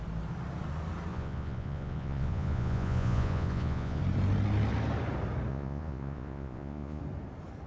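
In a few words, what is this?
truck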